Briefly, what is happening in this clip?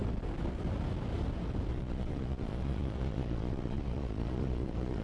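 Steady, heavy wind noise on the microphone at riding speed, over the running of a Kawasaki Ninja 1000's inline-four engine.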